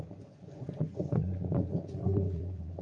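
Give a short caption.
Microphone handling noise.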